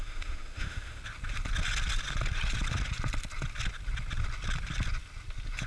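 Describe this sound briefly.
Mountain bike running fast down a rough dirt and stony singletrack: tyres crunching over loose ground, with the bike rattling and clattering over bumps and wind rumbling on the action-camera microphone.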